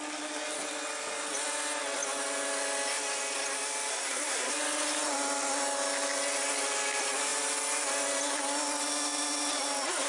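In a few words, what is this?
truck engine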